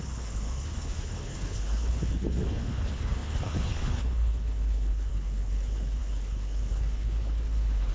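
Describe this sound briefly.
Mitsubishi L300 Delica 4WD van driving along a rough dirt track, picked up by a camera mounted up front.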